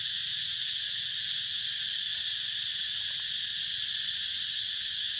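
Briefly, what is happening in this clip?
Insects shrilling in a steady, high-pitched chorus.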